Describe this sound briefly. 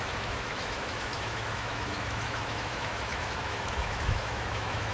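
Steady rain falling, a continuous hiss of drops, with a few brief low thumps scattered through it.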